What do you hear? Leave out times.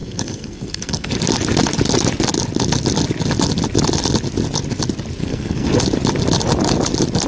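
Tyres rolling along a gravel road.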